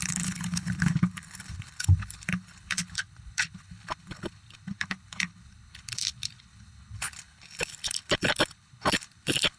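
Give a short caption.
Workshop handling sounds: irregular metal clinks and knocks as microwave-oven transformer cores are set into a steel box.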